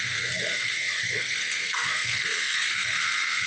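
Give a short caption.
Sliced onions sizzling steadily in hot oil in a steel wok.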